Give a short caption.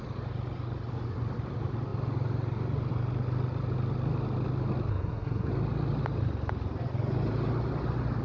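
Motorcycle engine running at a steady cruising pace with wind and road noise, heard from on the moving bike, the engine's low hum holding even throughout.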